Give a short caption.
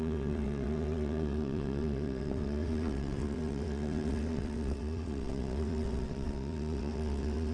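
Motorboat engine running steadily at an even pitch.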